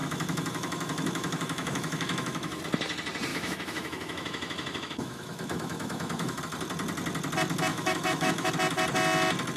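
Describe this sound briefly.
Vehicle engine running sounds.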